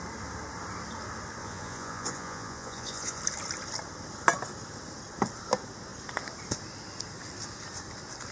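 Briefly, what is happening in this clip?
Curry simmering in a steel pot on a stove.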